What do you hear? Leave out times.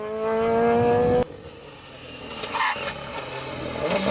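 Rally car engine revving hard, its pitch climbing and dropping again and again through gear changes and lifts, with tyres skidding on the stage.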